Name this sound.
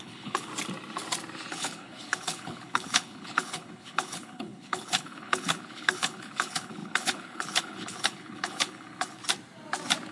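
automaton mechanism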